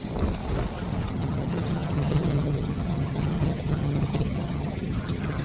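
Wind blowing across the microphone: a low, uneven rumble that swells and eases.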